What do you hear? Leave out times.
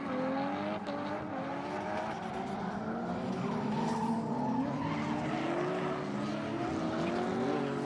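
Drift cars' engines revving hard, the pitch swooping up and down over and over as the tyres skid and squeal.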